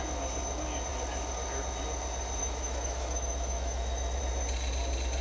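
A steady low mechanical drone with a thin high whine over it, and faint voices in the background.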